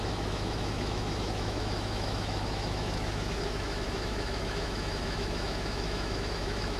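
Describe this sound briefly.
Engine running steadily at idle, with linseed grain pouring from a tipped truck bin into a grain auger's hopper.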